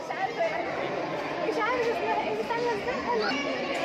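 Overlapping chatter of several people's voices, with no other distinct sound.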